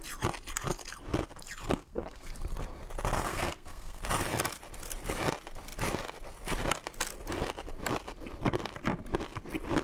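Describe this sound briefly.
Reshaped ice being bitten and chewed close to the microphone.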